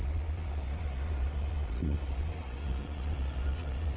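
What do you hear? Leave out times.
Steady low rumble from the generator that keeps the parked rail inspection car powered.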